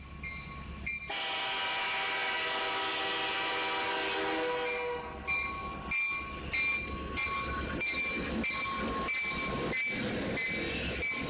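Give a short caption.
A 1944 steam locomotive approaching with a low rumble that builds.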